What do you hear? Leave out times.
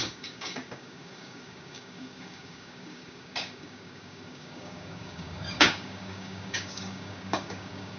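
Kitchen dishes and utensils being handled, with scattered sharp clinks and knocks, about a dozen spread irregularly through the stretch.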